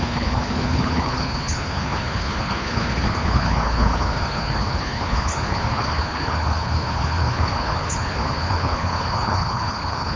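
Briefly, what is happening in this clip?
Crickets chirring in a steady, even high trill.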